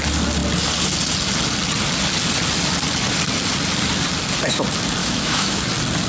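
Wet cabbage batter sizzling steadily on a hot iron teppan griddle, an even crackling hiss.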